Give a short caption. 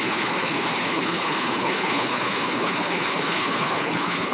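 Combine harvester running steadily while it unloads on the go into a grain cart pulled alongside: a continuous machinery drone with a low engine hum under it.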